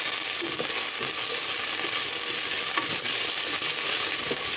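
Diced potatoes sizzling as they fry in hot oil in a pot, a steady hiss, with a wooden spoon stirring them and now and then tapping the pan.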